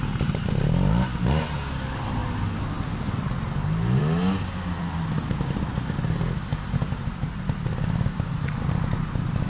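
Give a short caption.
Trials motorcycle engines idling with a steady low rumble, blipped several times with quick rising revs as riders line up on a rock obstacle.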